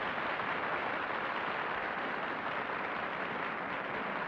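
Studio audience applauding, a steady, even clapping.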